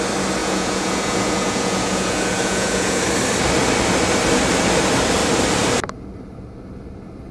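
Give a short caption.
Industrial okara (tofu pulp) dryer running, a steady rushing machine noise with a low hum, heard close at an open hatch as dried pulp pours down inside.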